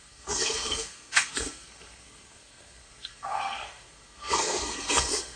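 A person slurping noodle-soup broth from a bowl held to the mouth: four noisy sips with short pauses between.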